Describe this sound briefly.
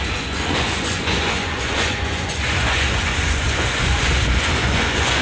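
Passenger train running along the track.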